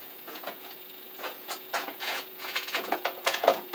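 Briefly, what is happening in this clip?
Scattered light clicks and taps of hand tools and stiff copper wire being handled, in small irregular clusters.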